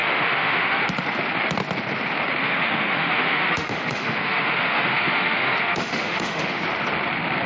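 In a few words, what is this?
fireworks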